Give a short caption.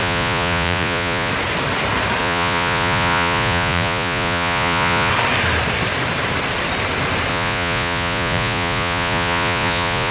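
Shallow creek water rushing steadily over rocks, under the low running of a Nissan Titan XD's Cummins turbo-diesel V8 as the truck crawls through the creek at low speed.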